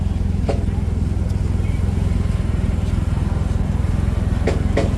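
Steady low outdoor rumble with crowd voices, and a few short sharp sounds about a second in and twice near the end.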